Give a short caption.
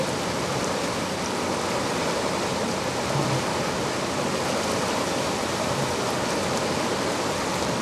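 Swollen, fast-flowing river in flood rushing steadily.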